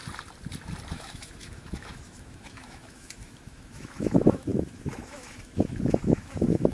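Bare feet wading through shallow, muddy paddy water: quiet sloshing at first, then louder, irregular splashing steps from about halfway through.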